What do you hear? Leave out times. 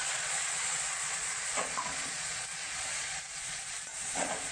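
Pumpkin leaves and stems sizzling as they stir-fry in a metal kadai, with a steady hiss and a metal spatula scraping the pan several times as it turns the greens.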